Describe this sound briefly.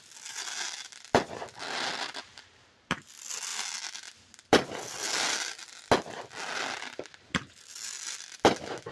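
Ground fountain firework spraying sparks.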